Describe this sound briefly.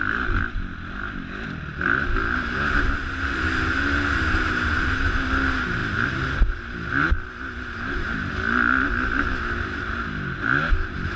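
KTM 350 SX-F single-cylinder four-stroke motocross engine under hard riding, its note rising and falling over and over as the throttle is opened and closed.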